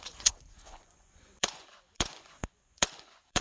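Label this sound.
pistol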